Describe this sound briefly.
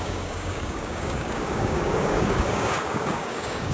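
Steady wind buffeting the microphone over the rush of choppy open-sea waves around a sailing yacht under way.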